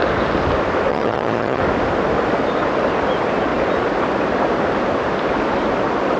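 Steady rushing of flowing river water, an even hiss that does not change.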